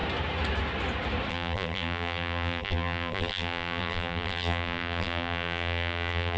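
A man eating fish and rice with his hands: a few sharp smacks and clicks of chewing and handling food, the loudest about three seconds in, over a steady low hum.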